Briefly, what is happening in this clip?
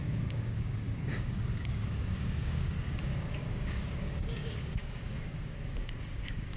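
Motorcycle engine running steadily at low speed, a continuous low drone.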